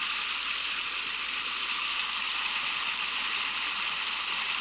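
A small river's water babbling steadily over rocks in a shallow rapid.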